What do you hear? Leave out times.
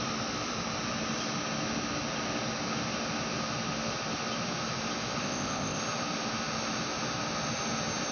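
Carrier window-type air conditioner running steadily, its compressor and fan giving an even hum and whoosh with a few held tones. The unit is running while it is charged with R22 refrigerant vapor through the manifold gauge.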